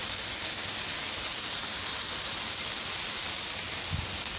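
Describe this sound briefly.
Minced pork frying in oil in a steel wok.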